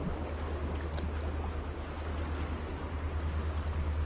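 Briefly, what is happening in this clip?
Fast river current rushing past a rocky bank.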